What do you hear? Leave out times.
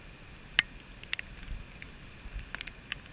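Storm surf breaking on the beach as a steady wash, with many irregular sharp ticks of raindrops hitting the camera.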